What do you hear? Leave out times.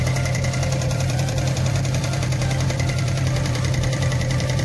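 JCB 3DX backhoe loader's diesel engine running steadily under load while the backhoe arm digs, with a fast even engine rhythm and a steady low hum.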